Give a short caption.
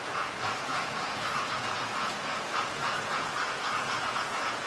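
Several model railway trains running round the layout at once.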